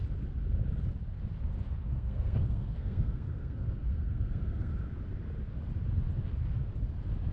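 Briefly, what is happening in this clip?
Wind rushing over the microphone of a camera carried by a tandem paraglider in flight, a loud, steady, gusting low rumble.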